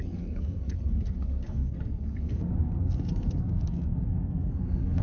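Steady low rumble of a car driving, heard from inside the cabin, with a few faint light clicks over it.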